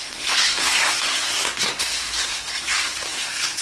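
Plastic bubble wrap crinkling as a bubble-wrapped package is handled, in an irregular series of short rustles and crackles.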